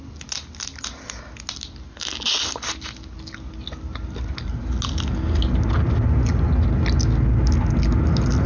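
Cooked lobster shell crackling and snapping in close-up as meat is picked out of the lobster's body section by hand, with one louder crackle a little past two seconds in. From about halfway, chewing of the lobster meat takes over and grows louder.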